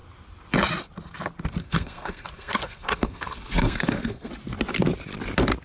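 Clinks and knocks of metal timing-belt kit parts, a tensioner and idler pulleys, being handled and set down in a cardboard box: a dozen or so irregular sharp strikes.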